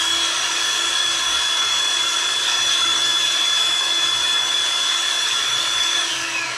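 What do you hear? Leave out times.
Food processor motor running at full speed, puréeing a liquid marinade with a steady high whine.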